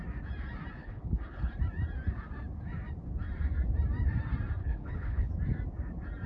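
A large skein of geese flying over in V formation, calling with many overlapping honks, faint.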